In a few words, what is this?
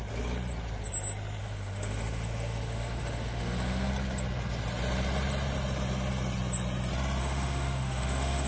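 bulldozer engine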